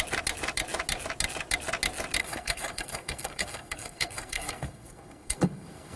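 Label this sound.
ratchet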